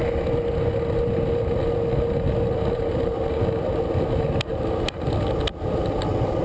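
Wind buffeting the microphone of a bicycle-mounted camera while riding, with road noise under it and a steady hum through most of it. A few sharp clicks come about five seconds in.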